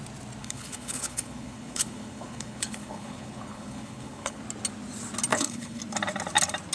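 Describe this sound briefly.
Scattered clicks, taps and scrapes of a long-handled pie iron being handled on the ground as the squeezed-out bread is knocked off its edges and its clamp is worked open.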